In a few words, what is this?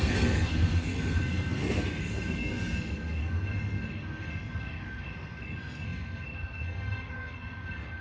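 train crossing bell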